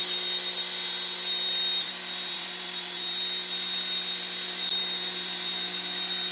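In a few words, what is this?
pressure washer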